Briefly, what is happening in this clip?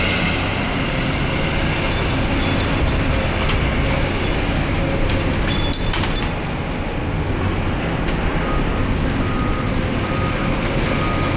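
Demolition excavator with a hydraulic concrete crusher working into a building: steady diesel engine and hydraulic noise.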